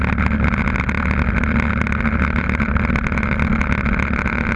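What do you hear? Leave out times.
Yamaha TT600E's single-cylinder four-stroke engine running steadily at highway cruising speed, heard from the bike with the rush of riding air.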